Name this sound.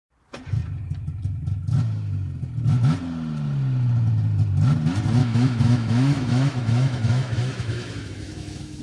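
snowmobile engine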